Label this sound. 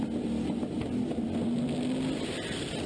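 car engine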